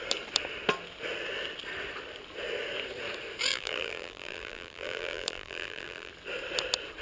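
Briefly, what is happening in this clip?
Mountain bike rolling down a dirt trail.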